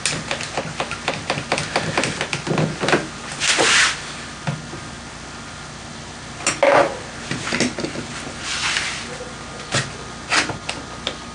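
One-handed bar clamps and a steel try square being handled and set on a glued-up wooden board on a saw table: scattered clicks and knocks with a few short scraping sounds, the loudest knock about halfway through.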